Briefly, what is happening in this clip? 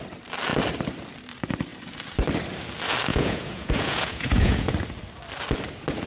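Aerial fireworks bursting in quick succession.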